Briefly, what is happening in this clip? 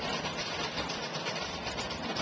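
Percussion troupe drumming on painted barrel drums, a dense, steady pounding with no breaks.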